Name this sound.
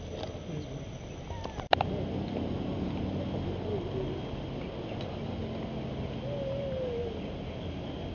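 voices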